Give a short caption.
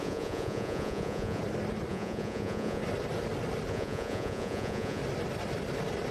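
Porsche engine running hard at speed on a racetrack, heard from inside the car over steady wind and road noise. Its note climbs slowly several times as the car accelerates.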